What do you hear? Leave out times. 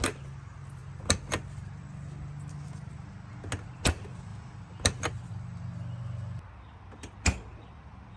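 Repeated sharp clicks and clacks of an RV entry door's deadbolt and paddle latch being worked, the lock cylinders freshly sprayed with CRC Power Lube.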